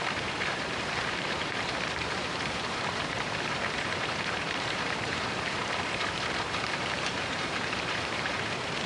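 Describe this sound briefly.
Pond fountain spraying, its falling water splashing onto the pond surface in a steady, even hiss like rain.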